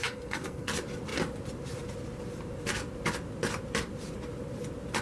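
A tarot deck being overhand-shuffled by hand: a series of short, irregular slaps as packets of cards drop onto the pile, with a pause of about a second and a half in the middle.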